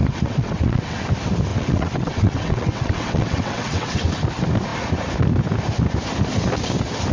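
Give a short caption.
Wind buffeting the microphone at the open window of a fast-running Tamil Nadu Express coach, over the unbroken rumble of the train on the track.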